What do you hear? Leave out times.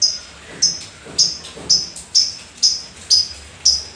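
Lovebird calling.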